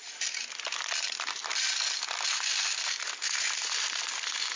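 Dry rice grains poured from a plastic bag into an aluminium mess tin: a dense, hissing patter of grains on metal, with short breaks between pours, mixed with the crinkle of the bag.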